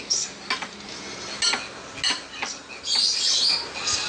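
Metal spoon clinking and scraping on a ceramic plate of rice, five or so sharp clinks spread over the first three seconds. Near the end a louder, higher, hissing stretch takes over for about a second.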